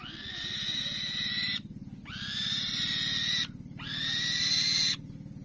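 Juvenile black-winged kite giving three long, high calls about two seconds apart, each rising quickly and then holding steady. A steady low hum runs underneath.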